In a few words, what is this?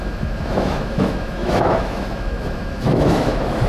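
bean bag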